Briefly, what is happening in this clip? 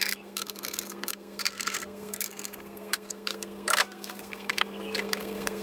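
Hand ratchet and socket clicking and metal tools clinking while the engine cover bolts are undone and the plastic cover is lifted off, irregular sharp clicks and knocks throughout over a steady low hum.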